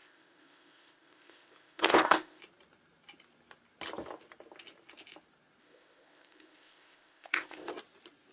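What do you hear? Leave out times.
Cordless drill-driver backing out the crankcase screws of a Minarelli AM6 moped engine.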